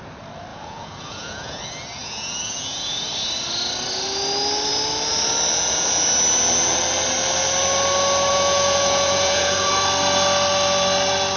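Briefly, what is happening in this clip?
RC model helicopter's motor and rotor spooling up.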